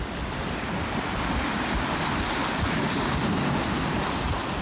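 Surf from a typhoon swell breaking and washing over rocks and a seaside walkway, with wind buffeting the microphone. The wash grows louder about two seconds in and peaks a little after three seconds.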